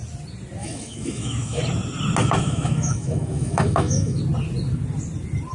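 Pruning shears snipping twice, each snip a pair of quick sharp clicks, the second pair about a second and a half after the first, as the stem of a freshly picked dragon fruit is trimmed. Faint bird chirps sound in the background.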